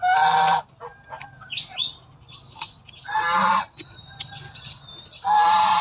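Domestic goose honking three times, one loud call about every two and a half seconds. The owner says it keeps calling because it wants to play with her.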